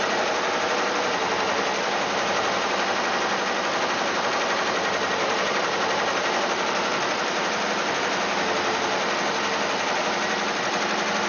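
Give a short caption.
SWF multi-head commercial embroidery machine stitching: a steady, rapid mechanical clatter of the needle heads running.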